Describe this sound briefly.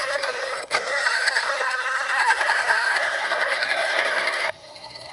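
Radio-controlled 6x6 truck's motor and gears whining as it drives over loose dirt, heard across several shots that break off suddenly.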